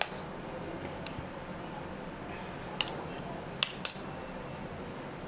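A metal spoon clinking against a plate about five times, over a steady low hiss, as grated vegetables are scraped off the plate into a bowl.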